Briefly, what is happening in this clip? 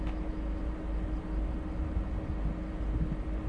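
Wind buffeting a small action-camera microphone, a heavy low rumble.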